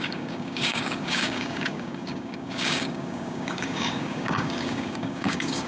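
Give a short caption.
Hand pressing and patting a folded, damp, dyed coffee filter flat onto paper: irregular clicks, taps and paper crinkles, busiest in two spells, over a faint steady hum.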